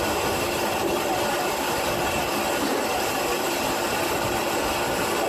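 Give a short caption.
Steady hiss of steam from a stationary small tank steam locomotive.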